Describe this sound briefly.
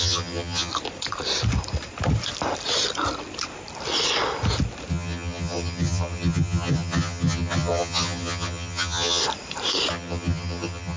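A person chewing mouthfuls of rice and chicken curry eaten by hand: irregular wet clicks and chewing sounds of the mouth.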